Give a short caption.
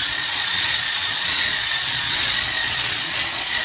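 Hurricane Spin Scrubber's motor running with a steady high whine while its spinning brush scrubs foamy shower glass.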